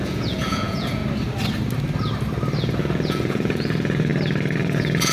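Small birds chirping over and over with short falling notes, while a low engine hum underneath grows louder in the second half. A brief hiss comes about five seconds in.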